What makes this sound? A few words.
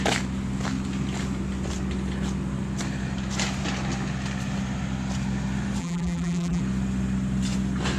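footsteps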